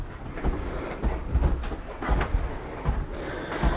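Footsteps on a travel trailer's floor: irregular low thumps, a few a second at most, over faint rustling.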